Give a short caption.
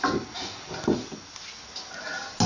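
A few knocks and one sharp clatter of kitchenware.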